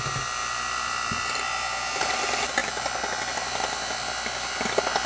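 Electric hand mixer running, its twin wire beaters whisking raw eggs in a ceramic bowl: a steady motor whine with scattered clicks of the beaters against the bowl, growing rougher and more rattly about two seconds in.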